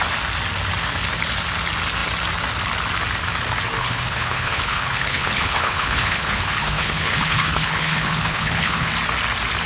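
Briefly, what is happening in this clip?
Cooking oil sizzling steadily around pieces of red snapper frying in a pan.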